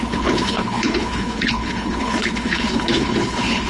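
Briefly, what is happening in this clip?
Water slapping against a small aluminium boat's hull.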